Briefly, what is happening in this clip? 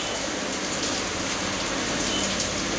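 Steady rain falling on wet paving, with a few sharper drop taps.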